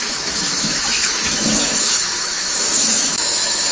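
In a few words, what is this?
water tap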